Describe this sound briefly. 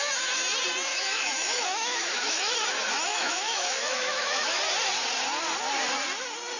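Several 1/8-scale nitro off-road RC buggies racing, their small two-stroke glow engines revving and easing off in overlapping high-pitched whines that rise and fall constantly.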